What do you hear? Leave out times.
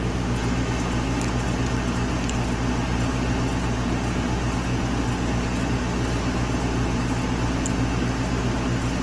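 Steady low mechanical hum of room tone, with a few faint ticks.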